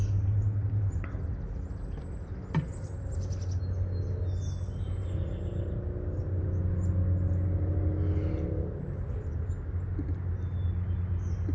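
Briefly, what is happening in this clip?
Small birds chirping over a steady low hum.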